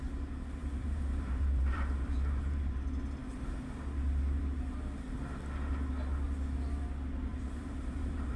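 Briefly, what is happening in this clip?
Harbour passenger ferry's engines running steadily underway, a constant low drone and hum heard from on deck.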